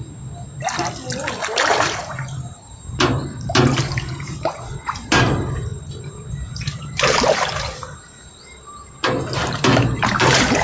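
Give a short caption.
A hooked Israeli carp (a mirror carp) thrashing at the surface while being played on the line. It splashes the water again and again in irregular bursts.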